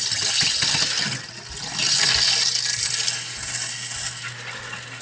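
Water rushing and hissing through the main shut-off valve as it is opened by hand, filling the house's pipes to pressurize them. The rush comes in two surges and then fades, over a steady low hum.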